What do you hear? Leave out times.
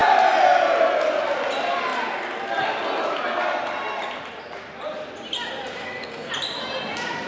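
Volleyball rally in an echoing gym.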